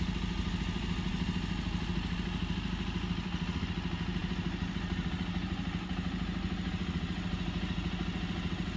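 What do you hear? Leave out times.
Jawa 42 Bobber's single-cylinder engine idling steadily through its dual exhausts, heard close to the exhaust outlets. The steady running is broken by three brief dropouts.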